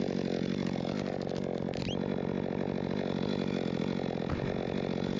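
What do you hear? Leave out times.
Two-stroke chainsaw running at high revs while cutting through the fir trunk, its engine pitch rising and falling several times as it works the cut.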